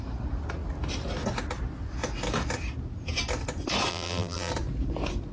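Small metallic clicks and rattles from handling a Radius No.119 stove, with a brief louder scraping noise about three and a half seconds in as a hand grips its knurled knob.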